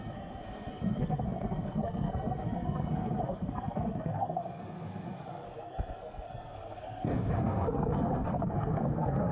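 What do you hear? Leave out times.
Scuba regulator exhaust bubbles heard underwater.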